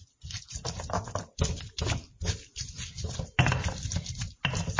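Stone pestle pounding and grinding roasted serrano chiles with salt in a volcanic-stone molcajete: repeated, irregular knocks and scrapes as the chiles are mashed into a paste.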